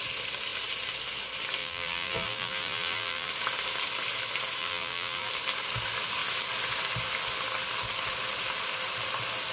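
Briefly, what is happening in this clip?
Shallot paste frying in hot oil with whole spices and curry leaves.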